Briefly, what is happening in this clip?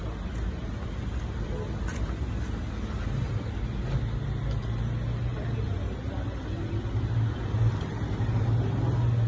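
Street traffic with a motor vehicle's engine running close by.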